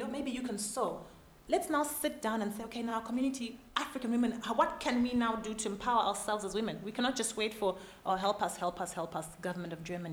VHS, Hamm, Germany - What can we do as women here and now...
Yvonne's "Empowerment-Day" speech...
5 July 2014